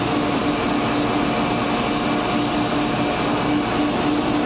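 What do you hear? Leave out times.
Bus running on the road, heard from the driver's cab: steady engine and road noise with a constant droning tone.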